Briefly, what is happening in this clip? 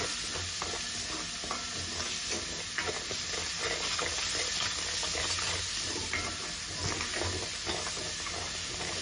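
Onions and ginger-garlic paste sizzling as they fry in a metal kadai, with a ladle stirring and scraping against the pan.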